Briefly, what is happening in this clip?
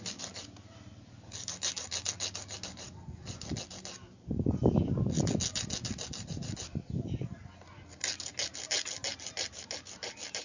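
A 100/180-grit hand nail file rasping back and forth across the edges of clear soft gel nail tips, shaping them.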